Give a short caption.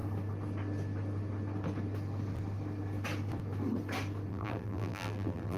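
Kitchen handling noises: scattered knocks and clicks of things being moved about on the counter, over a steady low hum.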